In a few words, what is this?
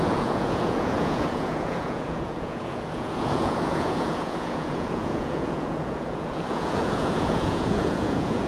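sea waves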